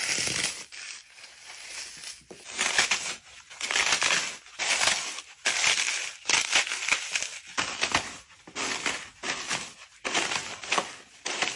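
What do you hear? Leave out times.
Dry floral foam being crushed and crumbled by hand: crisp, powdery crunching and crackling, one squeeze after another with short pauses between.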